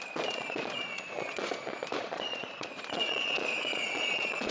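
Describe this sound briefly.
Fireworks rockets howling: several high whistles, each falling slowly in pitch and overlapping one another, among frequent sharp cracks and bangs.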